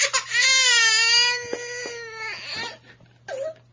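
Infant bursts into crying: a short sob, then one long wailing cry of about two seconds that trails off into quieter whimpers, with a brief last cry near the end.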